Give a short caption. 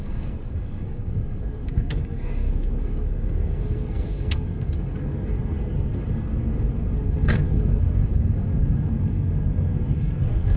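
Cabin noise of a Mercedes-Benz car driving slowly on a city street: a steady low rumble of engine and tyres, with a few faint, irregular clicks.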